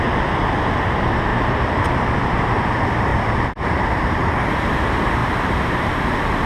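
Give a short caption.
Steady rushing roar of river water pouring over a dam spillway and churning in the whitewater below it.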